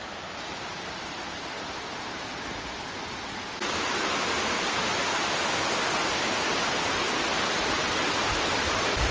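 Steady rush of Stevenson Falls waterfall, running fast after heavy rain. It gets suddenly louder about four seconds in, and a low rumble builds near the end.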